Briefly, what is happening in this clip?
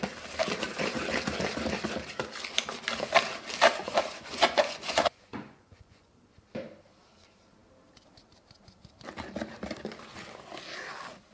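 Wire balloon whisk working sifted flour into a thick egg-yolk, sugar and oil batter in a plastic bowl, its wires scraping and rattling against the bowl in a fast run of clicks.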